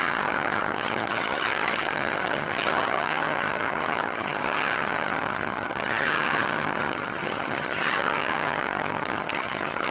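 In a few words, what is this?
ice skates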